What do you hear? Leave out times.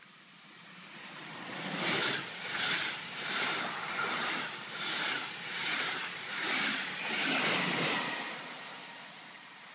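Metronom double-deck passenger train passing through the station at speed. It swells in.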